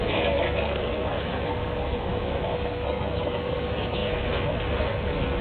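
Outdoor bush ambience: a steady hum under scattered faint high chirps.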